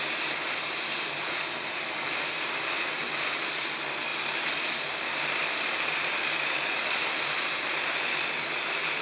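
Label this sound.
spray can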